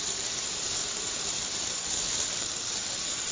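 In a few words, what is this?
sizzling food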